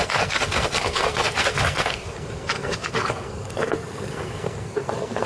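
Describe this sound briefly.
Chunks of glacier ice rattling with lime, sugar and cachaça inside a closed drink shaker as it is shaken hard for a caipirinha.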